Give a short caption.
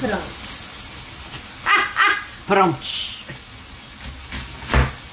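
Knife cutting through a wedge of raw cabbage onto a cutting board: a few separate chops.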